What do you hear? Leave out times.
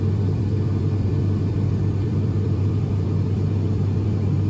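Jet airliner cabin noise in flight: a steady low rumble of engines and rushing air, heard from inside the cabin.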